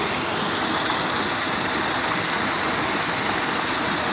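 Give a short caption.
Steady, even hiss of outdoor ambience, with no distinct sounds standing out.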